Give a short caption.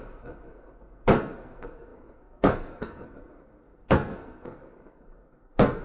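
Pyrotrade Psycho 2 consumer firework battery firing shot after shot.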